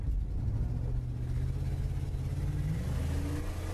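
1968 Pontiac GTO's 400 four-barrel V8, heard from inside the cabin while driving: a steady low drone that rises in pitch about three seconds in as the throttle opens and the automatic transmission kicks down.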